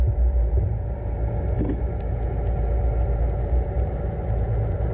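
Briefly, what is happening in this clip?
Towing vessel's engine and propeller heard underwater through a towed camera's housing: a steady low drone with a faint steady tone above it.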